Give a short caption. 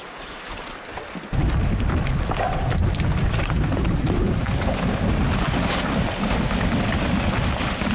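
Mountain bike riding down a rocky singletrack: wind buffeting the camera microphone and tyres rolling over dirt and stones, with knocks and rattles from the bike.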